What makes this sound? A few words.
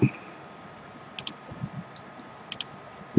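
computer mouse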